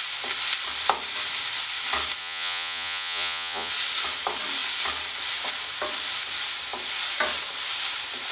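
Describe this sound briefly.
Sliced onions, green chillies, ginger and garlic sizzling in hot oil in a non-stick wok while a spatula stirs them, with scattered scrapes and taps of the spatula against the pan. The onions are being sautéed until they soften.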